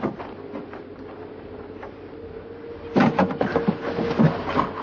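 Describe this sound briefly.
Objects being handled and moved about on the wooden shelves of a cupboard.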